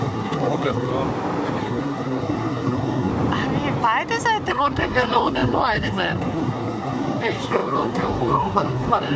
on the way to death valley, eskimo mit sonnenbrand
CA, USA